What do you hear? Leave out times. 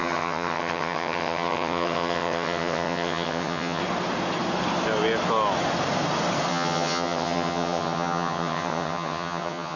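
Mercedes-Benz Actros semi-truck hauling a loaded flatbed trailer.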